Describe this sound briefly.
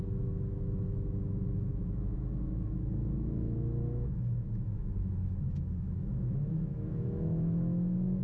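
Ford Focus RS Mk3's 2.3-litre turbocharged four-cylinder heard from inside the cabin, pulling hard through the gears.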